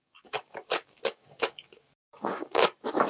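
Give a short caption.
A person chewing and biting food in bouts, with runs of quick, crisp mouth clicks and short pauses between them.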